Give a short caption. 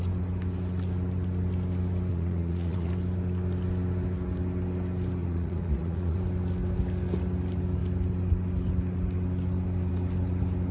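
A steady low mechanical hum runs throughout and is the loudest sound. Over it come faint clicks and smacks of a cat chewing raw fish.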